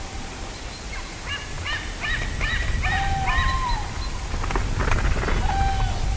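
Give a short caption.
Common cranes calling: drawn-out honking bugle notes, repeated several times.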